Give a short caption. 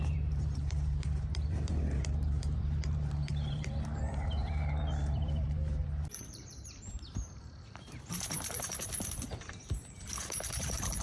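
Horse's hooves striking and scuffing a loose chip arena surface as it canters and bucks.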